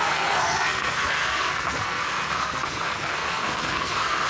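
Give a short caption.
Steady road and wind noise from a motorbike in motion, heard from a camera on the bike.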